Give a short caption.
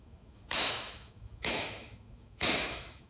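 A man breathing hard: a long breath.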